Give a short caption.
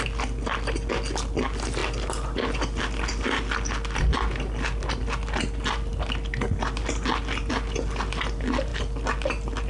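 Close-miked mouth sounds of eating lobster meat: chewing and biting, with many irregular wet clicks and crunches, over a steady faint low hum.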